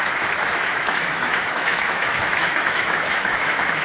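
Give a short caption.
Audience applauding steadily in a hall.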